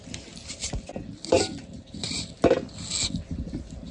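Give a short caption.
Small red onions being cut by hand on a curved sickle blade, the slices dropping onto a steel plate: irregular crisp cuts and light clinks, a few louder ones ringing briefly on the metal.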